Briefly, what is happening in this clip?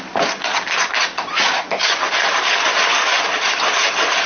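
Silicone spatula stirring and scraping dry red velvet cake mix into eggs, oil and water in a mixing bowl: continuous rough scraping and swishing.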